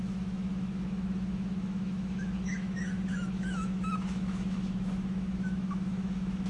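Whippet puppy whimpering: a quick run of short, high, wavering squeaks a few seconds in, then a couple of fainter ones, over a steady low hum.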